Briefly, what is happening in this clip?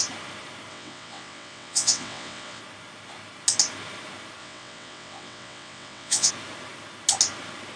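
Computer mouse clicking.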